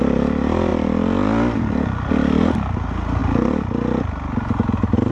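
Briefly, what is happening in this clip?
Honda CRF450R's single-cylinder four-stroke engine running as the dirt bike is ridden, the engine note rising and falling with the throttle.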